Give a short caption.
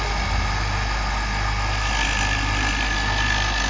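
Electric bench grinder motor running with a steady hum while a black fibre swingarm bush is pressed against its grinding wheel to shorten it to size.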